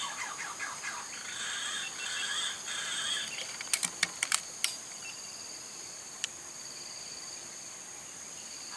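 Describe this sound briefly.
Outdoor ambience of wild birds and insects.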